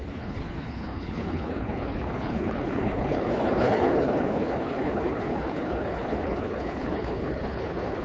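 New York City subway train running through the IRT Seventh Avenue line station, its noise swelling to a peak about three and a half seconds in and then slowly easing off.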